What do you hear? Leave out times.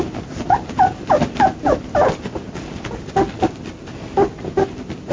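Newborn golden retriever puppies squeaking faintly while nursing.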